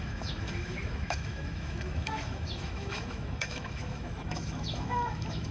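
Salad being tossed by hand in a stainless steel bowl, with two sharp knocks against the bowl. Short calls of fowl are heard in the background.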